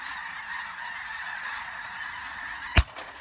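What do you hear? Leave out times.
A large flock of snow geese calling overhead in a dense, continuous chorus of honks.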